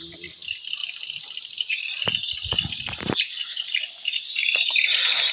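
Dense, continuous high-pitched chirping and twittering of swiftlet calls, with a few sharp knocks about two to three seconds in.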